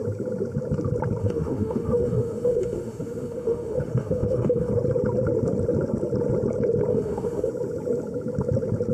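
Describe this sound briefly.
Underwater sound picked up by a dive camera.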